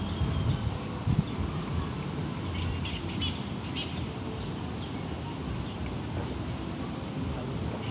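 Insects shrilling in one steady high-pitched drone, with a low rumble underneath and a few short chirps about two and a half to three and a half seconds in.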